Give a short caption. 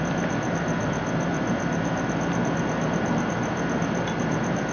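Night insects trilling steadily: a continuous high, rapidly pulsing tone over a steady background hiss.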